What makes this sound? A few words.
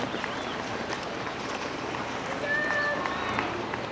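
footsteps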